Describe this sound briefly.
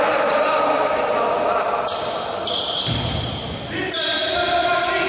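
Basketball bouncing on a hardwood court during play, with players' voices and calls ringing through the sports hall.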